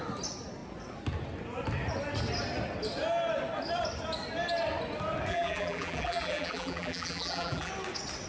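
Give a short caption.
A basketball being dribbled and bouncing on a gym's hardwood court, with players' and spectators' voices echoing in the large hall.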